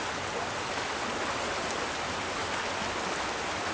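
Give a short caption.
Swollen floodwater river rushing and pouring over a dam.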